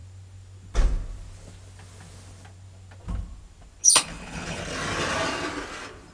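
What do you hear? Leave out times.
PH-Company hydraulic elevator at work. A low hum runs.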